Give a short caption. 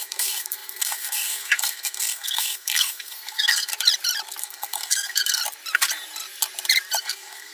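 Screws squeaking as a hand screwdriver turns them out of a plastic TV back cover, with scattered clicks and knocks of plastic and screws.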